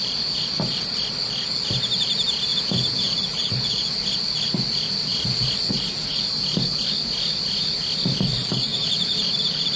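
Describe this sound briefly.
Fireworks shells bursting about 3 km away.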